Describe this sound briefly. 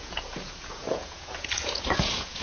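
People eating at a table: chewing and biting, with chopsticks and spoons clicking and knocking against ceramic bowls and plates.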